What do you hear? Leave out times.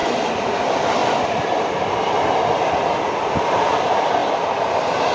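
EP07 electric locomotive hauling a passenger train, approaching and passing close by.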